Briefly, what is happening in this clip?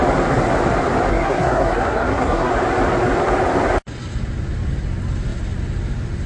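Tyre and road noise of a car driving on a snow-covered interstate, heard from inside the car.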